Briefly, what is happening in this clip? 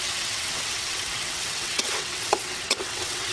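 Spice paste sizzling in hot oil in a metal karahi while a metal spatula stirs it.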